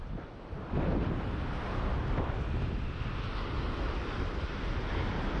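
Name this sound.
wind and surf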